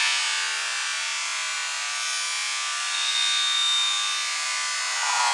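A steady buzzing drone made of many held tones, loudest right at the start, with a thin high tone for about a second just past the middle and a swell near the end.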